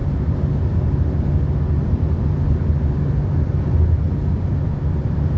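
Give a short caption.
Steady low rumble of road and engine noise heard inside the cabin of a car driving along a highway.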